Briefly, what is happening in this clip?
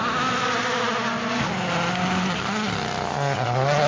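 Rally cars driven flat out, their turbocharged four-cylinder engines revving up and dropping back again and again through gear changes and lifts, with tyres sliding and squealing at times.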